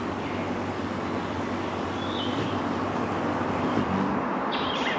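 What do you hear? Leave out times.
Birds chirping in short calls now and then.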